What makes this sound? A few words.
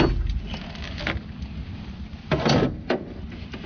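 impact driver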